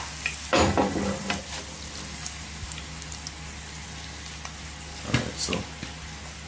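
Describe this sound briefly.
Oxtail pieces searing in hot oil in a pan on high heat: a steady sizzle.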